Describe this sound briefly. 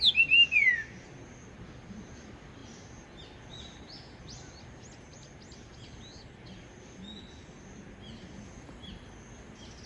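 A Chinese hwamei sings a quick run of loud, clear whistled notes that swoop up and down.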